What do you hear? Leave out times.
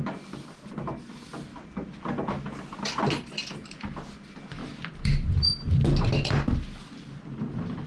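Canvas fabric being handled and folded by hand on a work table: soft rustles, taps and creasing strokes.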